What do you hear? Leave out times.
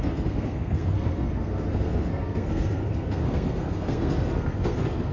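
R188 subway train running between stations, a steady rumble with wheels clicking over rail joints now and then.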